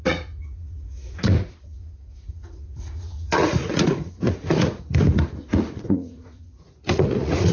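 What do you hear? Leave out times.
Kitchen sounds.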